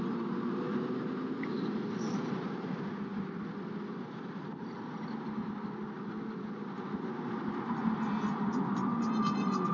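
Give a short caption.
Ferrari SF90 Stradale's twin-turbo V8 driven hard, its pitch climbing and dropping again and again as it pulls through the gears and slows for corners.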